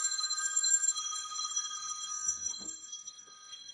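Mobile phone ringing with an incoming call: the ring starts suddenly, holds steady for about two and a half seconds, then fades away, with a soft knock from the phone being picked up partway through.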